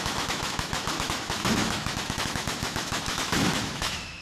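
Italian 'batteria' ground fireworks: a long chain of firecrackers going off in rapid succession, about a dozen sharp bangs a second, with heavier reports about one and a half and three and a half seconds in. Near the end the bangs die away and a high whistle comes in.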